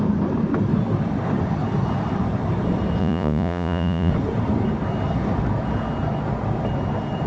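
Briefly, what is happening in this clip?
Volk's Electric Railway car running along its narrow-gauge track, a steady rumble of motor and wheels on rail.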